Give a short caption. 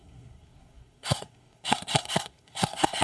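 Airsoft rifle firing.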